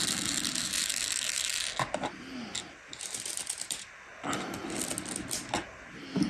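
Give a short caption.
Hands handling diamond-painting pieces on a tabletop.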